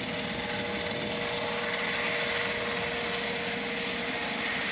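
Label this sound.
helicopter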